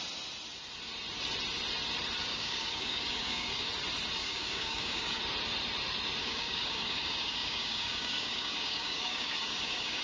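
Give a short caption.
Large band sawmill running steadily as its blade rips trembesi (rain tree) timber into rafters.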